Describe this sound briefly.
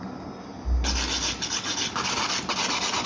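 Hand nail file rubbing back and forth over cured gel on a practice nail tip, levelling the surface: runs of quick scratchy strokes.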